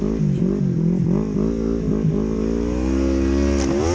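Yamaha snowmobile engine revving in quick surges as the sled churns through deep powder, its pitch rising and falling, then climbing in a longer rise near the end as the sled digs in and tips.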